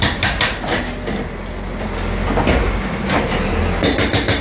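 Hydraulic breaker on a JCB backhoe loader hammering into concrete road, about seven blows a second. It stops about a second in, leaving the loader's diesel engine running, and starts hammering again near the end.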